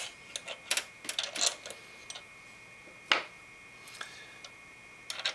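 Scattered small metal clicks and taps of CPU cooler mounting crossbars being fitted over the backplate's bolt ends on the motherboard. There is one sharper click about three seconds in and a quick run of clicks near the end.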